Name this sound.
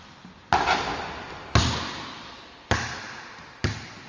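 basketball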